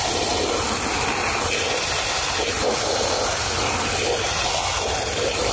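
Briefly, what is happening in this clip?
Fine jet of water spraying and splashing onto muddy plastic toy figures.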